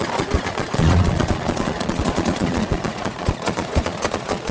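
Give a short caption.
Batteria bolognese, a ground-laid fused line of firecrackers going off in a dense, rapid string of bangs like machine-gun fire.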